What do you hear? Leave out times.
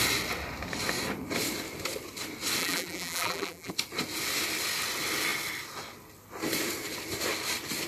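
A new car sponge squeezed and wrung by hand in a tub of thick soap foam, in repeated irregular squeezes with brief pauses between them.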